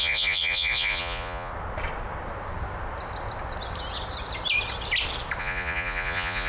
Suchy Las, field track - bird in action
a bird chirping away in a tree. i was able to hear it from a great distance and was determined to find it. since it didn't stop the call i tracked it within a few minutes.